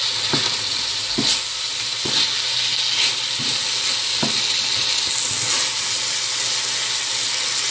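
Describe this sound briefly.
Mixed vegetables sizzling steadily in a hot frying pan.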